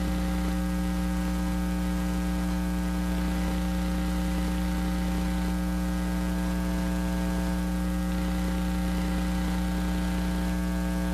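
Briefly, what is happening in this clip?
Steady electrical mains hum, a buzz with many overtones that holds unchanged throughout.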